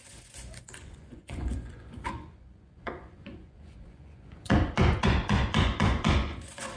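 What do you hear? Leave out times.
Metal tools striking the copper windings and steel core of an electric motor's stator, knocking the copper out.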